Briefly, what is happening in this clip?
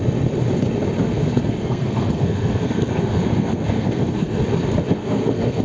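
Express passenger train running at speed, heard from an open coach doorway: a steady rumble of the coach wheels on the rails.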